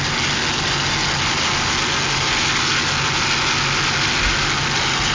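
Steady engine drone under a constant rushing noise, with no change in pitch or loudness.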